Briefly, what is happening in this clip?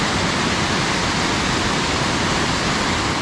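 Waterfall cascading over rocks.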